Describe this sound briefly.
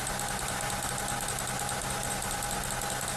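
Steady low hum made of several held tones, with a faint, even, fast ticking over it.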